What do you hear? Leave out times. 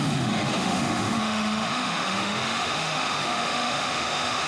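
Modified super stock pulling tractor engines running hard at high revs, the pitch rising and falling as the tractor drags the weight-transfer sled.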